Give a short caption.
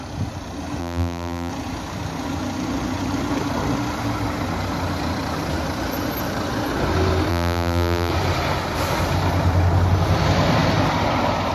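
Fire engine siren sounding a fast rising-and-falling yelp that grows louder as the truck approaches.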